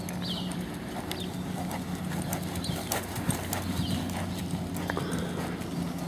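Hoofbeats of a ridden horse moving around a sand arena, an uneven series of soft thuds, over a steady low hum.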